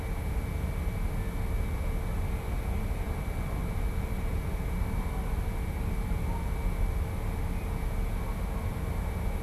"Round midnight 4’33" almost silence” Soundscape
Chapter XLVIII of Ascolto il tuo cuore, città, I listen to your heart, city
Friday April 17th - Saturday 18nd 2020. Fixed position on an internal terrace at San Salvario district Turin, thirty eight/thirty nine days after emergency disposition due to the epidemic of COVID19. Same position as previous recording.
Start at 11:57:49 p.m. end at 00:02:12 a.m. duration of recording 4'33''.
Piemonte, Italia, 17 April